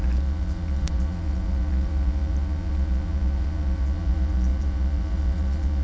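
Steady electrical mains hum, with one faint click about a second in.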